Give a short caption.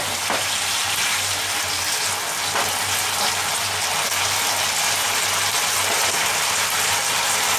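Mushrooms, capsicum and sauce sizzling in a non-stick frying pan over high flame: a steady crackling hiss that grows slightly louder.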